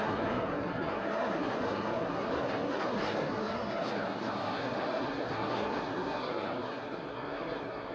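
Cathay Pacific Airbus A340's four jet engines passing low on landing approach, gear down: a loud, steady rumble that eases off slightly near the end.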